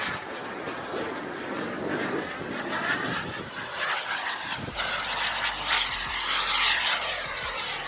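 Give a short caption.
Kingtech K140 model jet turbine of an F1 Fortune RC jet running in flight, swelling and easing in loudness as the jet passes and turns overhead, with a sweeping, phasing whoosh as it moves.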